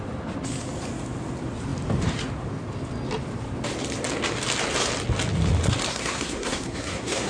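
Crinkling and tearing of a plastic instant-noodle packet in gloved hands: a dense run of crackles through the second half, over a steady background hiss.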